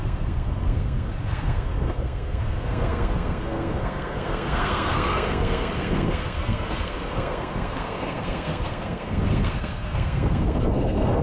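A train passing close by: a steady low rumble with a hum that swells in the middle, and wind buffeting the microphone.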